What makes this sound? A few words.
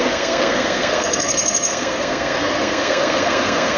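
outdoor ambience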